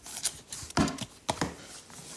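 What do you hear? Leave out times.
Baseball trading cards being handled and flipped through by hand: a handful of sharp taps and flicks over a light rustle.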